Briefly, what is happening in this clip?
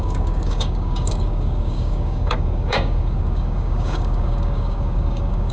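A diesel pickup engine idling steadily.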